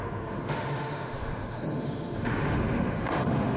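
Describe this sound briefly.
Real tennis rally.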